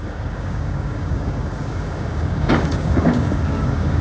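Wacker Neuson EZ80 midi excavator's diesel engine running and gradually building as the hydraulics work the boom and bucket, with two short sharp noises about three seconds in.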